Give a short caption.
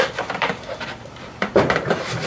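Knocks and clatter of a wooden artist panel being handled and set down on a metal wire rack, with a plastic cup being moved.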